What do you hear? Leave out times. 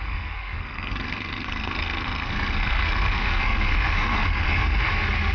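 A Honda XRV750 Africa Twin V-twin engine running under way, with a steady rush of wind noise over the microphone.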